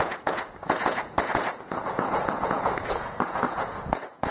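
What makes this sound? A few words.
handgun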